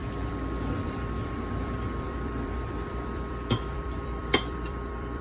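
Steady electrical or appliance hum with a few faint even tones, broken by two short sharp clicks about a second apart past the middle.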